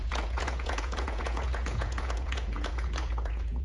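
Audience clapping, many hands at once, thinning out near the end, over a steady low electrical hum.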